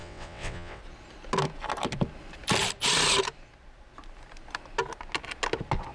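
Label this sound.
cordless driver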